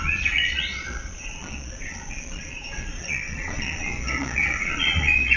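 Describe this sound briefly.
Birds chirping and calling, faint, many short chirps over a light background hiss.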